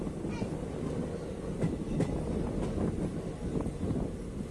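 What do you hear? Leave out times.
Moving passenger train coach, its wheels running on the rails with a steady rumble and scattered clicks.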